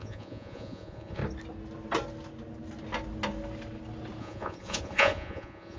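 Jonsered timber crane on a log truck working: a steady hum from the truck's hydraulic drive under a series of irregular metallic clunks and knocks from the crane and its grapple, the loudest about five seconds in.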